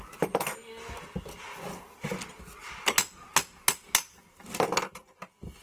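Hammer tapping on the metal housing of a monoblock water pump: a series of light, irregular blows to loosen the front chamber from the pump body.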